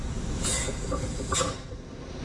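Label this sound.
footsteps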